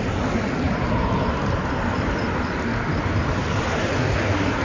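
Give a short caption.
Wind rushing over the microphone and road noise from a moving bicycle.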